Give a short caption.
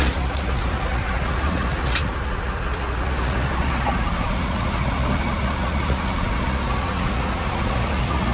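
Cummins diesel engine of a 2001 Freightliner FL70 box truck running steadily at idle.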